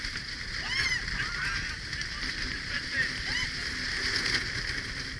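Rumble of a Vekoma wooden roller coaster train running over the track, with wind rushing past the front seat. A few short rising-and-falling yells from riders come about a half, one and a half and three and a half seconds in.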